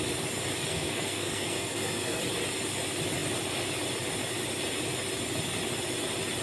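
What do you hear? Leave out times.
Steady drone of running factory machinery: a constant hum with several held tones and no distinct strokes or impacts.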